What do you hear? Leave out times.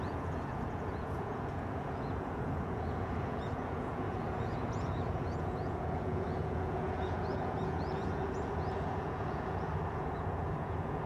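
Small birds chirping over and over above a steady low drone.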